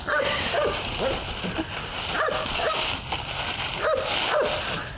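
Dry fallen leaves rustling and crunching as a cat burrows and moves through a deep leaf pile, with about ten short, high yips scattered through.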